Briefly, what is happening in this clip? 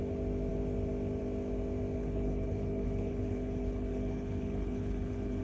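Aquarium aeration running steadily: an air pump hums with a constant tone while air bubbles up through the tank.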